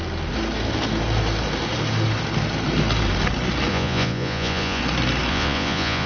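A model train running along the track: a steady electric motor hum and wheel noise, with a few faint clicks about halfway through.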